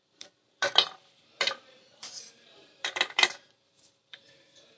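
Short clinks and taps of spoons against small serving bowls and a plate, about eight separate knocks, several close together past the middle.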